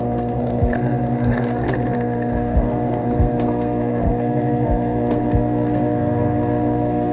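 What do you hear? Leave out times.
Gaggia Cadorna Prestige super-automatic espresso machine's pump running as it pushes water through for a shot: a steady hum of several constant tones.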